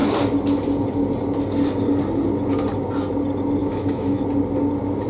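A short crinkle of a cellophane bag and plastic sprue at the very start, then a steady low hum with a few faint clicks of plastic model-kit sprues being handled.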